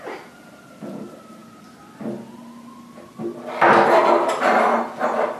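Wooden spoons stirring and knocking against plastic mixing bowls while glue is squeezed in, with a few faint knocks at first, a louder stretch of noisy clatter about four seconds in, and a sharp knock just before the end.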